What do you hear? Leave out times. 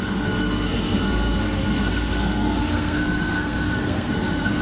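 2006 Hyd-Mech H-14A horizontal bandsaw, 8.8 HP, cutting through a bundle of rectangular metal tubing: a steady, loud metal-cutting noise with a steady high whine.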